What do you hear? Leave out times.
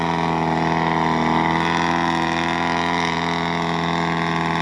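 Modified GAZ-63 truck's engine running hard as the truck pushes through deep bog mud.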